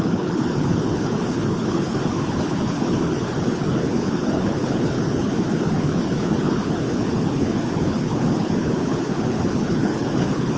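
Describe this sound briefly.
Steady rush of flowing stream water, a loud even noise with no distinct events.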